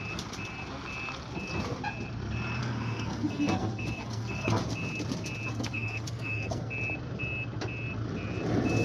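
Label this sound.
reversing alarm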